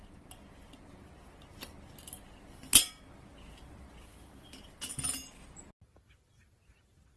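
Small metal clicks and clinks from an M18 smoke grenade's fuse and pull ring as a cat bites and paws at it. There is one sharp, loud click about two and a half seconds in and a short rattle of clinks past five seconds, then near silence.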